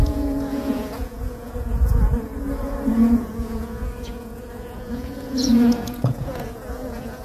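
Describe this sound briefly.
Honeybees at an open hive buzzing in a steady, wavering hum, with a few sharp knocks from the hive being handled.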